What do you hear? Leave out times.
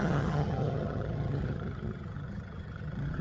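Nissan Patrol Y61's 3.0-litre diesel engine revving up and down in four throttle bursts, its pitch rising and falling each time, with steadier running between.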